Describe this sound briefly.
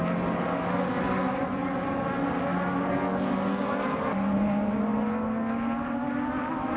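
Race car engines running hard on a circuit, their pitch rising and falling through gear changes as the cars pass, with tyre squeal.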